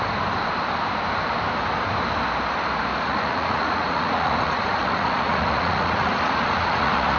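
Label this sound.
traffic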